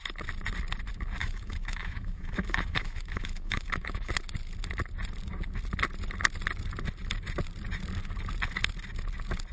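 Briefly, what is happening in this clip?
Mountain bike rolling fast over a dirt trail, heard from a camera mounted on the bike: a steady low rumble of wind and tyre noise on the microphone, with frequent knocks and rattles as the bike goes over bumps.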